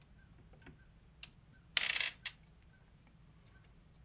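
Small metal parts of a Regner Vincent live-steam locomotive clicking and clinking as they are handled and fitted together, with one louder short clatter about two seconds in.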